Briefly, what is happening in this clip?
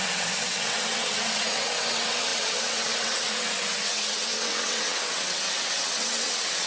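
Turbocharged diesel engine of a limited pro stock pulling tractor at full throttle under the load of the sled.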